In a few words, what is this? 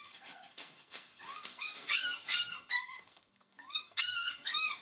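puppy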